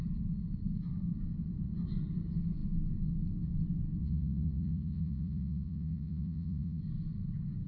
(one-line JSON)
{"title": "Lithuania, metallic fence", "date": "2020-03-30 17:15:00", "description": "contact microphones and geophone on the fence", "latitude": "55.61", "longitude": "25.48", "altitude": "92", "timezone": "Europe/Vilnius"}